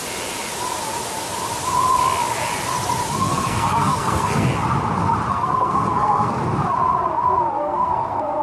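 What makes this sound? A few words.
wind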